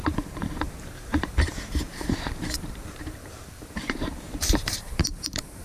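Handling noise from a handheld camera carried by someone walking: irregular knocks and thumps over a low rumble, with a few sharp clicks near the end.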